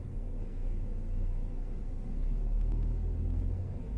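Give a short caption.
Car driving along a road, heard from inside the cabin.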